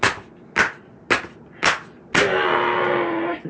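Paperback picture books being smacked against each other in a mock fight: six sharp slaps, about two a second. Near the end a drawn-out vocal sound follows.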